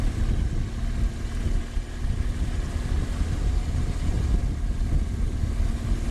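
BMW R1200 GS Adventure's boxer-twin engine running steadily as the motorcycle cruises, under a heavy, even rumble of wind and road noise.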